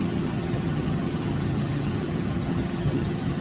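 Steady low background rumble, with a couple of light knocks from an iPad case being handled, once at the start and again about two and a half seconds in.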